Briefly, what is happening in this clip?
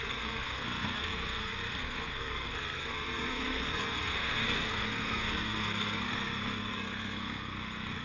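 Dirt bike engine running along a forest trail.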